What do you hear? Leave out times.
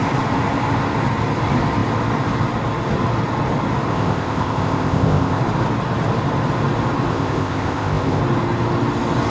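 Steady car engine and road noise heard inside the cabin of a car moving in slow traffic, with a low hum underneath.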